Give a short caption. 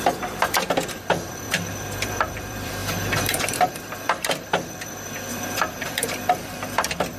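Automatic clip assembly machine running: a vibratory bowl feeder's steady hum under many sharp, irregular metallic clicks and clacks of parts and mechanisms.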